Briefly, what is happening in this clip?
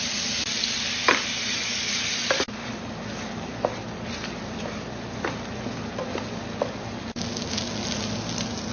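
Spiced chicken pieces sizzling as they fry in a little oil in a nonstick pan on high heat, being stirred, with scattered clicks against the pan.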